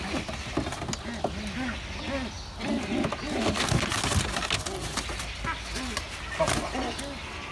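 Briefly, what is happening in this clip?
Domestic pigeons cooing over and over, low arching coos, while a pigeon is caught by hand inside a small wooden coop.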